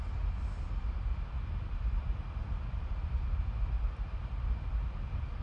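Steady low background rumble with a faint hiss.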